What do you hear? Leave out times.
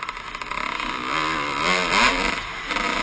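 Dirt bike engine running under the rider, heard from the helmet, its revs rising and falling as the bike is ridden along a rough dirt track.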